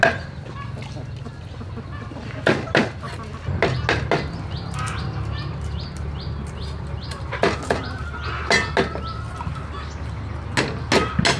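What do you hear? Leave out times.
Cleaver blade knocking down onto a round wooden chopping board as shrimp are cut, in sharp single knocks and short clusters at irregular intervals.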